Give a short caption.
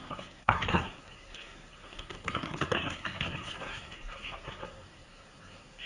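Kittens' paws scampering and pattering during play.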